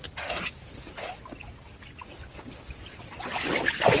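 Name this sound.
water splashing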